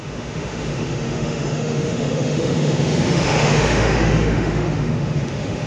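A motor vehicle driving past on the road, its engine and tyre noise swelling to a peak about three and a half seconds in and then fading.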